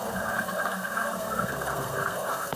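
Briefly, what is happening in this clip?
Marbles rolling down a plastic Galt marble run: a faint steady rolling rattle with about five sharp clicks as they strike the track pieces.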